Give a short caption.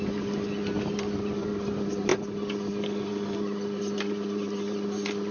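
A steady low motor hum holds level throughout. Over it come a few sharp clicks and cracks from a knife cutting snapper wings on a plastic cutting board.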